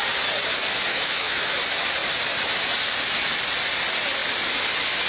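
Steady rush of falling water, an even hiss without a break.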